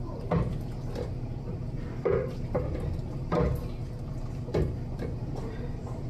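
Irregular sharp knocks, about seven, the loudest a little under halfway through, as thick blended salsa is knocked out of a blender jar into a cooking pot.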